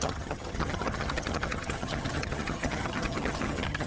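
Mountain bike tyres crunching and clattering over loose stones on a rocky descent, a dense, continuous crackle of small impacts, with wind rumbling on the microphone underneath.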